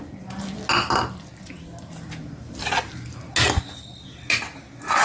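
Steel spoon scraping and knocking against a non-stick kadai while stirring a thick paste: about six short, separate scrapes and clinks, roughly a second apart.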